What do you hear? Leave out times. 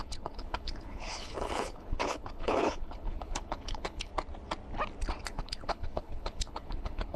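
Wet chewing and slurping of spicy, sauce-coated bacon-wrapped enoki mushrooms.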